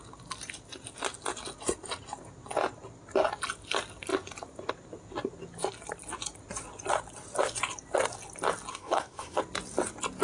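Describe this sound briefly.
Chewing on a big mouthful of rice with blood cockles in chili sambal: a constant run of wet chewing and smacking clicks.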